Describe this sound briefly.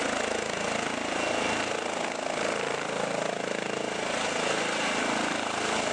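Eurocopter EC135 twin-turbine helicopter running on the ground with its rotor turning: steady turbine whine and rapid rotor chop.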